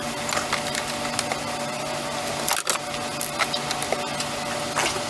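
Clicks and rattles of a clamp meter and its test leads being handled and clamped onto a supply wire of an electric tankless water heater, the sharpest click about three seconds in, over a faint steady hum. A hiss starts near the end.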